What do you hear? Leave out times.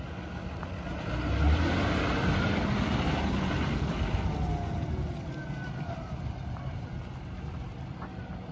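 John Deere 6150R tractor's six-cylinder diesel engine running as the tractor drives around.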